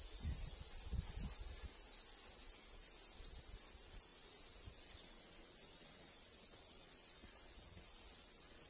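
A chorus of crickets in the roadside grass chirring continuously: a high, steady, rapidly pulsing sound that neither rises nor falls.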